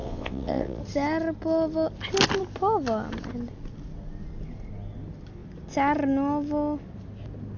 - Hebewerk in Betrieb - Besucher - polnische Ortsnamen - 11.05.2008
Das Schiffshebewerk Niederfinow wurde 1934 in Betrieb genommen und ist damit das älteste noch arbeitende Schiffshebewerk Deutschlands. Es liegt am Oder-Havel-Kanal bei Niederfinow in Brandenburg. Am Nordrand des Eberswalder Urstromtals überwindet das technische Bauwerk einen Höhenunterschied von 36 Metern.